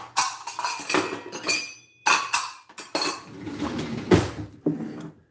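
Kitchen dishes and utensils being handled: a string of clinks and knocks, with one brief ringing clink about one and a half seconds in.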